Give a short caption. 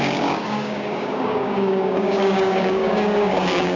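A pack of race cars running through a corner, several engines at once, their pitch falling and rising as they brake, shift and accelerate.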